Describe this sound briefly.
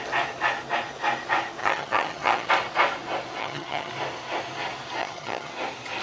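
Steam locomotive exhaust chuffs with a steady hiss, from the Wheeltappers DCC sound decoder playing through the speaker of a Hornby 'Princess Elizabeth' model steam locomotive as it runs.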